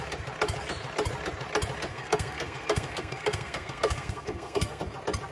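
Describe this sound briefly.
Small walk-behind tractor engine running steadily with a rapid, even chugging beat while the tractor pulls a disc plow through dry soil.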